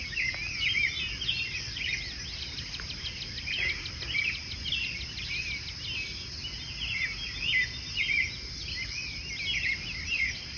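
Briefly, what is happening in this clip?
Early-morning chorus of small birds chirping in quick, repeated short phrases over a steady high-pitched insect drone.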